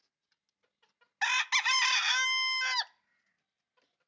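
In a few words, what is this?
rooster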